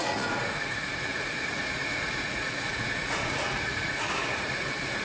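Steady mechanical hum with a high, even whine, from machinery running. There is a sharp knock just after the start and a couple of fainter clicks later.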